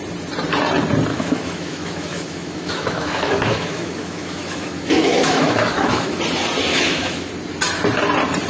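A long-handled metal spatula stirring rice through boiling stock in a large aluminium cooking pot, scraping and now and then knocking sharply against the metal pot.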